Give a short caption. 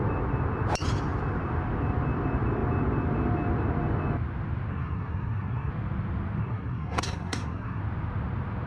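Two golf shots.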